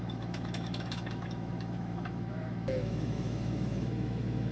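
Kubota U25 mini excavator's engine running steadily as it powers the hydraulic drive head turning a helical pier, with a quick run of sharp clicks in the first two seconds. The sound shifts abruptly about three seconds in.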